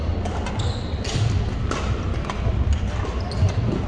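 Badminton rally: a few sharp racket strikes on the shuttlecock, the loudest about three and a half seconds in, with short sneaker squeaks and footfalls on the gym floor over a background murmur of voices in the hall.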